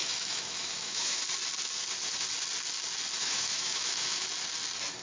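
Cut faces of halved onions sizzling on a hot, dry non-stick frying pan as they char. The hiss grows louder about a second in and drops away near the end.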